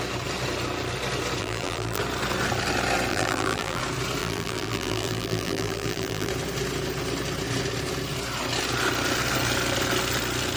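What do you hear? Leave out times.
Unmounted subwoofer driver of a Panasonic under-seat 100 W amplifier/subwoofer unit playing loud low sine-wave test tones from a signal generator.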